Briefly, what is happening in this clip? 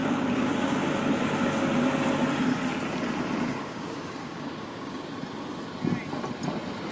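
An engine running steadily under a haze of wind noise.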